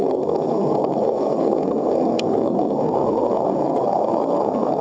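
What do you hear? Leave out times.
A-10 Thunderbolt II's twin turbofan jets running with a steady, noisy roar.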